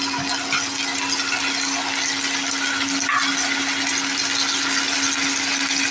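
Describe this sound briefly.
Sliced onions and curry leaves sizzling softly in hot oil in a non-stick kadai, the sizzle slowly growing louder as ginger-garlic paste goes into the pan. A few light clicks sound over a steady low hum.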